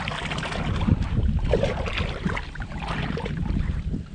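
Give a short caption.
Shallow muddy water splashing and sloshing around a wader's legs and hand, in many short irregular splashes, with wind buffeting the microphone underneath.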